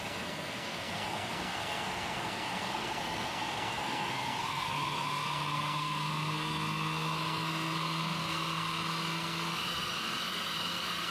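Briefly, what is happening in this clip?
New BMW 4 Series Coupé run up on a roller dynamometer test stand: tyres spinning on the steel rollers with engine and drivetrain running, a steady rushing noise with whining tones that slowly rise in pitch and level.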